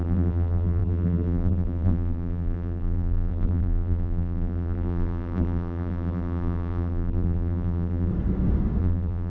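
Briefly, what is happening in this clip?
Steady low rumble of road and tyre noise from a car driving at speed, with a few brief knocks.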